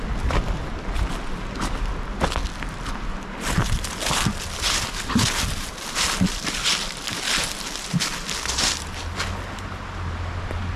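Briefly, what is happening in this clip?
Footsteps walking over dry leaves, twigs, gravel and grass.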